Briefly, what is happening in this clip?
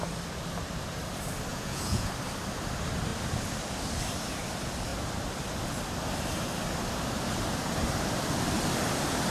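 Muddy floodwater rushing through a flooded creek channel and pouring out of a concrete culvert.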